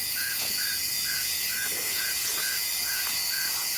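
Crickets chirping: an even, rhythmic chirp about three times a second over a steady high insect trill.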